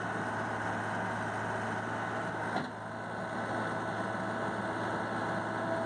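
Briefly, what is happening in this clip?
2004 John Deere 250 Series II skid steer loader's diesel engine running steadily while the machine drives and turns on gravel.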